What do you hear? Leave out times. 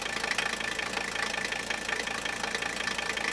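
Mercedes OM617 five-cylinder diesel engine idling steadily with a rapid, even clatter. It is warmed up and running on all cylinders, not down a cylinder.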